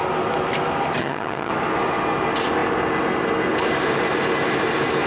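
Poreba TR135 heavy engine lathe running under power, its headstock gearing and spindle giving a steady mechanical hum with a few constant tones, held below top speed. A few sharp clicks sound over it about a half, one, two and a half and three and a half seconds in.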